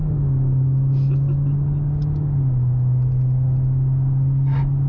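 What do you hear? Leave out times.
The 2019 Toyota Corolla hatchback's 2.0-litre four-cylinder engine, heard from inside the cabin, pulling under acceleration.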